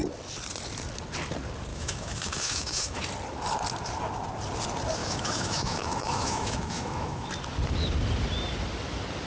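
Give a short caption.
Weed grass being pulled and hoed out of dry soil: a hoe scraping and striking the ground, with dry grass and roots crackling and tearing.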